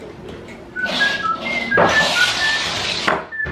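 A person whistling a tune in short notes that step up and down in pitch, over a hissing noise, with a sharp click near the end.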